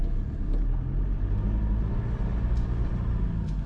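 Engine and road noise inside the cab of a van being driven: a steady low hum with slight changes in pitch.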